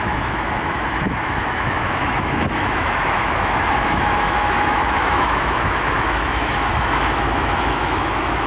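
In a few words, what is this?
jet engine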